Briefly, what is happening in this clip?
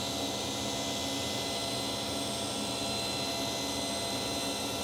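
Table saw and dust collector running together, a steady whine over an even rush of air, while an oak board is fed through the blade with the blade buried in the wood.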